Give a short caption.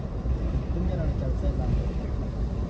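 Steady low rumble of a moving vehicle and wind on the microphone while riding along a road, with faint voices underneath.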